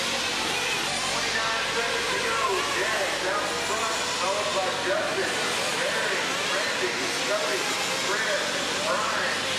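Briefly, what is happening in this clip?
Several small nitro engines of 1/8-scale RC racing truggies buzzing and revving up and down as they race around an indoor dirt track, heard through an echoing hall full of crowd voices.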